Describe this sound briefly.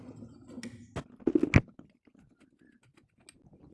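Desoldering an amplifier IC from a circuit board: a string of sharp clicks and snaps from a spring-loaded desoldering pump and the board being handled, with short stretches of scraping and rustling between them.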